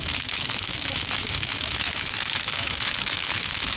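Wooden pallet bonfire burning hard, crackling and popping in a dense, continuous stream of sharp snaps over the low rush of the flames.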